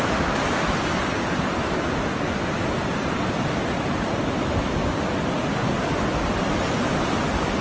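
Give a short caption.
Ocean surf.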